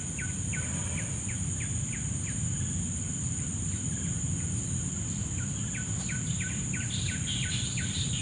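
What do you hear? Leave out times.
Outdoor ambience of insects droning steadily at a high pitch.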